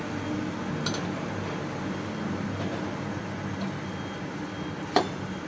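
Broth simmering in a steel wok over a stove, with a steady low rumble under it. A metal spatula stirs and knocks sharply once against the wok about five seconds in, after a lighter click about a second in.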